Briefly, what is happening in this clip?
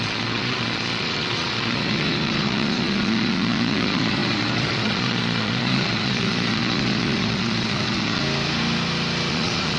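A mini excavator's 13.5 hp Briggs & Stratton petrol engine runs steadily while the machine turns around on its rubber tracks.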